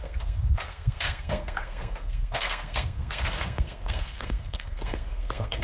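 Footsteps and scuffing on a hard floor, with scattered knocks and clicks and a few longer scraping or rustling noises around the middle.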